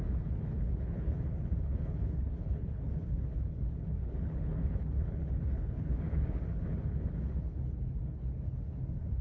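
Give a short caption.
Car driving through a snowstorm, heard from inside the cabin.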